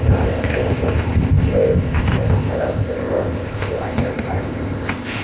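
Wire ties being pushed through holes in wooden concrete formwork, giving a few scattered light clicks and scrapes of wire on wood over a steady low rumble.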